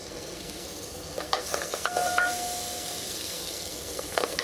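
Small potatoes frying in oil in a stainless sauté pan, sizzling steadily; young onions are tipped in from a ceramic bowl and the sizzle grows louder about one and a half seconds in. A few knocks and a short ringing note come with the tipping.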